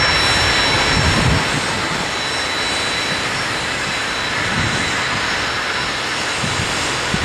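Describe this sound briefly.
Small twin-engine business jet's rear-mounted turbofans running as it moves along the runway.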